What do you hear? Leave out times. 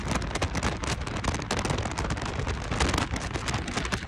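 Wind and road noise from a moving motorcycle, with a dense crackle of rain on the microphone.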